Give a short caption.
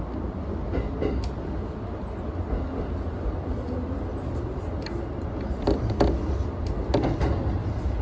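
Keihin-Tohoku Line E233 series electric commuter train running, heard from behind the driver's cab: a steady low rumble with scattered wheel clicks over rail joints.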